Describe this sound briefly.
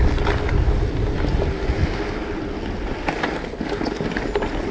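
Wind buffeting the microphone during a ride, a loud steady rumble with scattered knocks and clatters from the moving rig.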